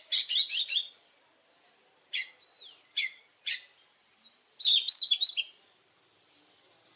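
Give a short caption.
Oriental magpie-robin calling: a series of short, sharp high chirps and a few brief rapid chattering phrases with pauses between them.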